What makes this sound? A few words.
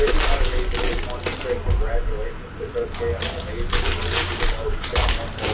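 card pack wrapper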